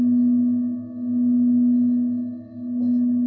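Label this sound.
singing bowl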